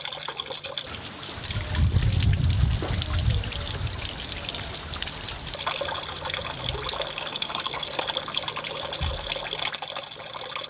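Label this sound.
spring water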